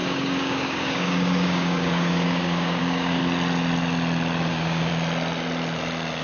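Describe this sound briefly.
Antique McCormick Farmall pulling tractor's engine running hard and steady as it drags a weight-transfer sled down the track, its pitch slowly falling as the load builds.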